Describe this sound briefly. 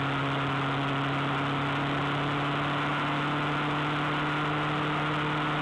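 Vehicle engine cruising at steady revs, heard from on board as a constant drone with wind and road noise.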